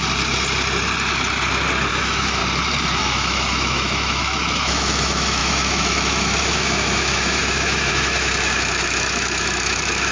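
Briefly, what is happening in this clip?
Farmtrac tractor's diesel engine running steadily under load, driving a soil-loading machine that digs earth and throws it into a trailer, with a continuous rushing of flung soil over the engine.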